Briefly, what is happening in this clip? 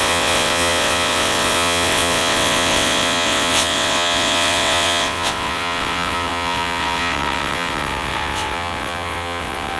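Single-turbo RB26DETT twin-cam straight-six of a Nissan Skyline R32 GT-R, heard from inside the cabin, running on low boost. It pulls hard, rising in revs through the gears.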